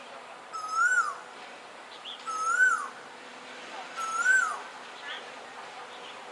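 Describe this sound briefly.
A bird calling outdoors.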